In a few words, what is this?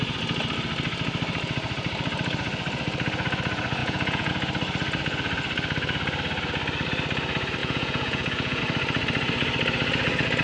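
hand tractor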